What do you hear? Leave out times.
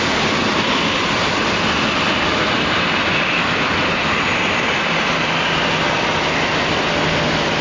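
Airbus A320-211's CFM56 jet engines running as the airliner slows on the runway after landing and taxis off. A steady rushing noise.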